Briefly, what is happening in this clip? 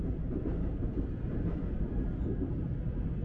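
Seoul Subway Line 2 electric train running on surface track, heard from inside the carriage: a steady, loud rumble of wheels on rail.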